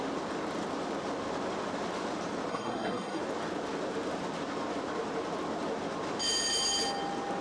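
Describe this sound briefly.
Steady running noise heard inside the cab of Class 87 electric locomotive 87033 travelling at speed.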